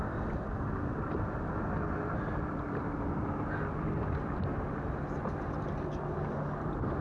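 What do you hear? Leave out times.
Steady rush of wind and water.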